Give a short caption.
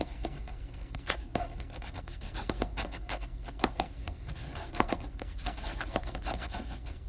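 Irregular scratching and clicking, like a pencil or pen on paper, over a steady low hum.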